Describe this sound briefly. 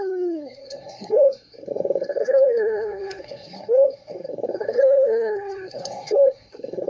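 Puter (ringneck dove) cooing.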